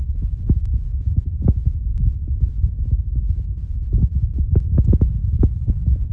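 Noise on a phone microphone as the phone is carried around: a steady low rumble with irregular thumps and clicks, which come thicker about four to five seconds in.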